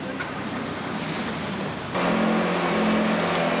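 A car doing a burnout, its engine held at high, steady revs while the driven wheels spin. It comes in suddenly about two seconds in, after a rough, even noise.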